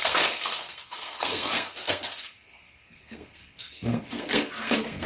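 Crinkly rustling of a plastic seasoned-laver (gim) packet being handled and opened, for about two and a half seconds. After a short lull come scattered clicks of eating utensils and a short low voice sound about four seconds in.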